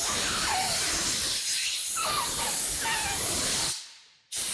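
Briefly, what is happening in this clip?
Compressed air from a blow gun forced under a rubber Renthal road race grip, hissing loudly with a wavering squeal as the air escapes past the rubber, like cats being killed. It is floating the grip onto the handlebar.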